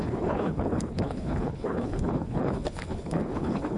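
Hurried footsteps on dry, stony dirt, a few steps a second, over wind rumbling on the microphone.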